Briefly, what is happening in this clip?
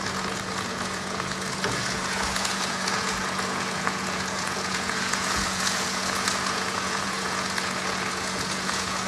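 Sarson ka saag (mustard greens) sizzling and crackling in a hot wok on a gas burner: an even hiss with scattered small pops, over a steady low hum.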